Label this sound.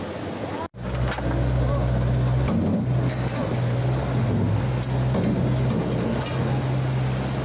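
loader engine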